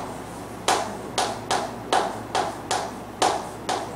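Chalk tapping and scraping on a chalkboard as words are written: a run of about seven short, sharp strokes, roughly two a second.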